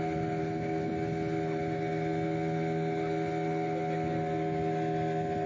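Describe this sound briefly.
A motorboat's engine running steadily at an even pitch, with no change in speed.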